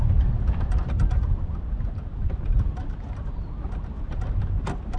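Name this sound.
wind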